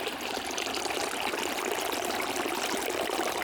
Saint-Savournin, France - Le Merlançon s'enfonce dans les profondeurs
a proximité du GR2013, le Merlançon affulent du fleuve Huveaune va disparaitre de son lit en surface. Il faudra attendre les prochaines pluies pour le voir et l'entendre rouler ses flots comme autrefois du temps de nos anciens.
Near the GR2013, the Merlançon river affluent of the Huveaune river disappears from its bed on the surface. It will be necessary to wait until the next rains to see it and to hear it roll its waves as formerly in the time of our ancients.
19 January 2017